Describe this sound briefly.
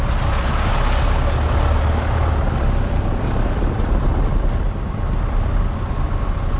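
Off-road vehicle's engine running steadily as it drives along a rutted dirt track, heard from on board the vehicle.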